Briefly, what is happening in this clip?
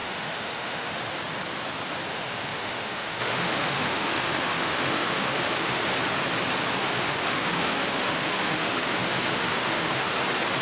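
Rushing water of a small forest waterfall and rapids, a steady hiss.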